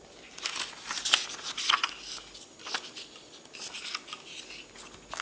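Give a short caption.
Pages of a book being turned by hand.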